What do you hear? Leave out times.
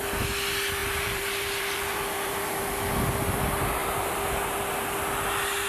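Dog grooming blow dryer running.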